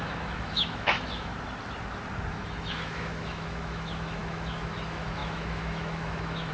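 Outdoor ambience: short, high bird chirps every second or so over a steady low hum and an even hiss.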